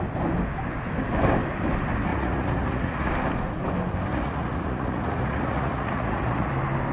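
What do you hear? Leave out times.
Road traffic at a railroad grade crossing.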